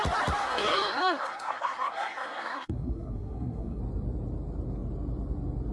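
A grey tabby cat yowling, with several bending, wavering cries over about two and a half seconds. After an abrupt cut, a steady low rumble.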